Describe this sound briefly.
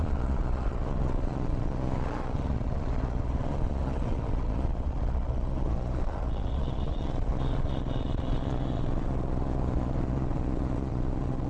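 Steady loud riding noise from a motorcycle on the move, a rumble of engine and rushing air.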